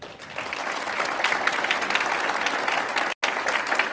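Audience applauding, swelling over the first second and then holding steady, with a split-second dropout in the audio about three and a half seconds in.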